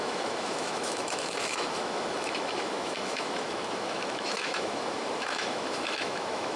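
Scattered clicks and crinkles of plastic blister packaging being handled and opened to take out a scent snap cap, with a few sharper snaps in the second half.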